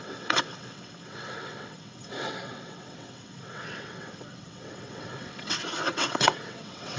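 A person breathing close to the microphone, a soft breath every second or so. About five and a half seconds in comes a quick cluster of clicks and knocks, ending in one sharp, loud click.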